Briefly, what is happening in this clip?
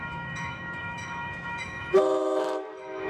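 Amtrak passenger train's multi-tone air horn sounding a run of blasts.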